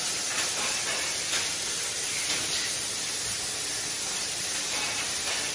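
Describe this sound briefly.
Plastic cup thermoforming machines running on a factory floor.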